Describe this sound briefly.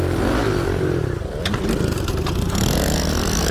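Kawasaki KLX 110 pit bike's small four-stroke single-cylinder engine being ridden hard, its revs rising and falling over and over as the throttle is opened and closed.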